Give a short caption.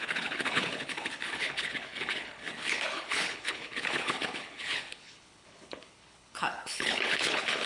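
Flour being scooped out of a paper flour bag and tipped into a glass bowl: crinkling of the paper bag and scraping of the scoop in the flour, in rapid clicky bursts, with two short pauses.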